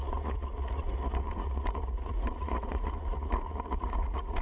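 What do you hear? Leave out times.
Wind buffeting the microphone of a bike-mounted camera as a mountain bike coasts downhill on a dirt and gravel trail. There is a steady low rumble, with frequent small clicks and rattles from the bike jolting over the rough ground.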